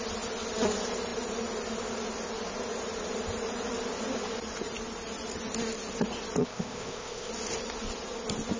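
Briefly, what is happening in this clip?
A honeybee colony buzzing steadily around its opened log hive, disturbed by the honey harvest. Scattered sharp clicks and knocks come over the buzz.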